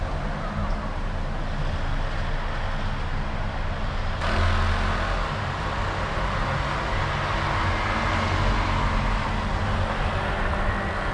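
Steady road noise from a Honda CR-V in motion: tyre hiss over a low engine and road rumble. About four and a half seconds in, the hiss suddenly grows louder.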